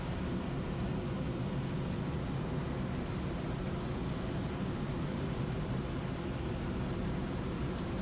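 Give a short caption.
Steady rush of wind noise from air streaming past a Schweizer SGS 2-32 glider in unpowered soaring flight, even and unchanging throughout.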